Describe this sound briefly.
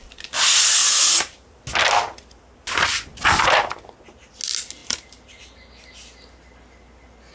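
Cardboard box and plastic wrapping handled and pulled open.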